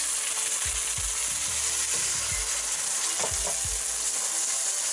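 Chicken and mushrooms sizzling in a hot wok, with water just poured in; a steady hiss. A wooden spatula stirring gives scattered low knocks against the pan.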